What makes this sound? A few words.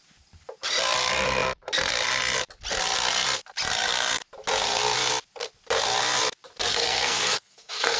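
tool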